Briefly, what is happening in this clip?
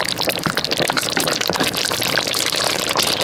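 Beef and spices sizzling and bubbling in a pot while a ladle stirs them, a dense crackle of fine pops.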